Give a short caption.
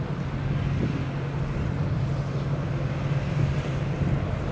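Crawler-track rotary tiller powered by a Kubota DC95 diesel engine, running steadily as it tills a wet rice paddy: a continuous low engine hum with the clatter of the tracks and tiller mixed in.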